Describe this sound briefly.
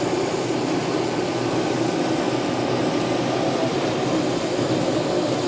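MD 500-series turbine helicopter running steadily on the ground: a steady high whine over an even rushing noise.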